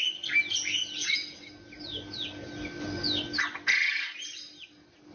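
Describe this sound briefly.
Caged quail calling: many short, falling chirps and whistles, overlapping as from more than one bird, over a steady faint hum.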